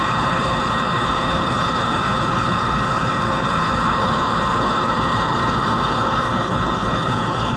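Central air conditioner's outdoor condensing unit running steadily: the condenser fan's rushing noise with a constant whine over it. It is cooling again with a newly replaced contactor in place of the burnt one.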